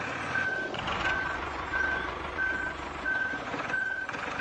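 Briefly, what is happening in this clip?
Tractor engine running.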